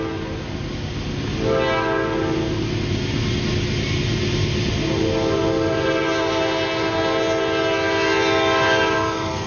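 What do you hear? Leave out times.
Approaching train's locomotive air horn blowing for a grade crossing in several long, steady multi-note blasts.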